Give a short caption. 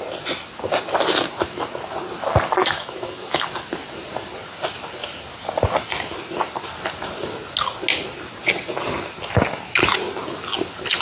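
Close-miked chewing of a handful of rice and eel curry eaten by hand, with irregular sharp mouth clicks and short crunches.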